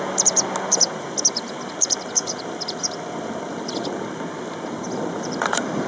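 Short, high chirps in quick runs from a small animal, then one louder, sharper chirp about five and a half seconds in, over a steady outdoor background hiss.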